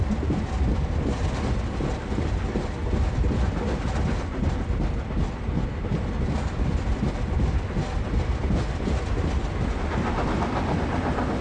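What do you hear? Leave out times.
Steam-hauled mixed freight train running, heard from an open coach window: wheels clicking over rail joints over a steady rolling rumble, with the NRZ 14A Garratt working ahead.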